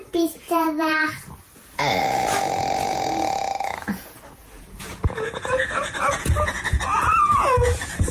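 A young child and a woman making playful vocal sounds on a bed: short voiced noises, then a drawn-out buzzing vocal noise lasting about two seconds, then soft bumps and handling knocks with a few rising and falling squeals.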